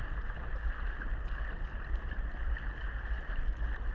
R. da Igreja, Furnas, Portugal - Parque Terra Nostra
Recording Terra Nostra Park water .Azores - Recording in the frame of the project "Terra Nullius" artistic residency @ Arquipélago with Paula Diogo.
hydrophone . recording with a Sound Device. by João Bento.
São Miguel, Açores, Portugal, 9 September 2020